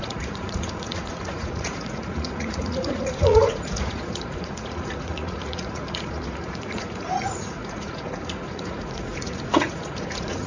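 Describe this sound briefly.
Several black Shiba Inu puppies lapping thin milky weaning food from a plate: irregular wet lapping and slurping clicks.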